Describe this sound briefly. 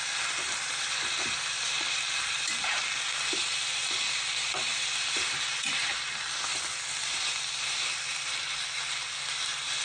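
Ground beef and diced vegetables sizzling steadily in a frying pan while being stirred, with scattered sharp clicks and scrapes of a spatula and chopsticks against the pan.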